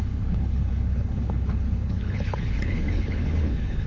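Steady low rumble of wind on the microphone aboard a small fishing boat, with a few light clicks. About halfway through, a whirring joins in as the baitcasting reel is cranked.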